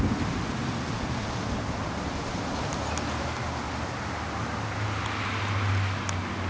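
Thunderstorm wind and rain noise buffeting the microphone, a steady rushing sound. A low steady drone comes in about four and a half seconds in.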